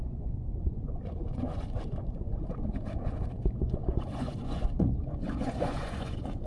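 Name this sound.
kayak paddle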